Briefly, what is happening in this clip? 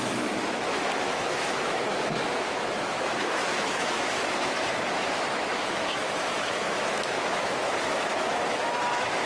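Surf and breaking waves with wind on the microphone.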